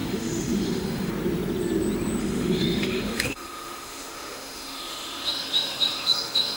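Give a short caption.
Outdoor ambience with small birds chirping repeatedly over a steady background.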